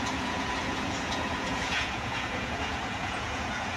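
Steady low rumble of heavy diesel machinery running, with a couple of faint short clicks.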